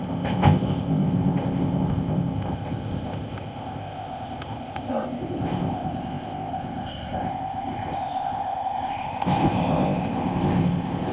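Running noise of a Keisei new AE-series train heard from inside the passenger car: a steady low rumble of wheels on rail with a few sharp clicks. From about four seconds in, a steady whine sounds over it, rising slightly in pitch.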